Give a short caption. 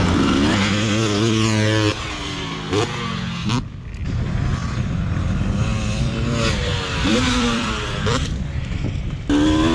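1999 Honda CR250R's two-stroke single-cylinder engine revving up and down repeatedly.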